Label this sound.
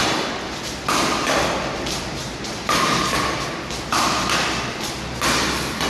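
badminton racket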